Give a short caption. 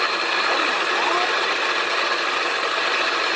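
Ninja Precision food processor with its auto-spiralizer attachment running, a loud, steady whir of the motor and spinning spiralizer blade disc as it cuts food into noodles.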